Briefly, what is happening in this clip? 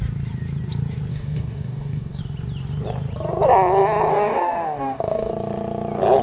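A mating pair of lions growling.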